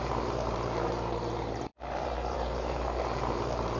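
Indian Air Force Mi-17V5 transport helicopter flying close by, its rotors and turbine engines making a loud, steady beating drone, with a brief break about halfway.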